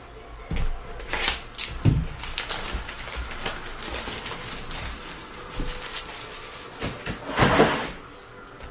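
Clear plastic shrink wrap being slit and pulled off a cardboard trading-card box, crinkling and rustling in several bursts, the loudest near the end. A few light knocks come as the box is handled.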